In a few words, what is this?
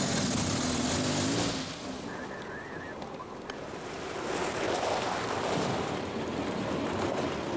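car engine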